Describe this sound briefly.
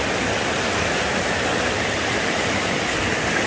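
Shallow mountain river rushing over rapids.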